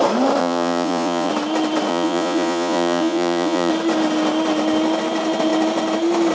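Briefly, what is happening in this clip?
Mr. Coffee electric burr coffee grinder grinding beans.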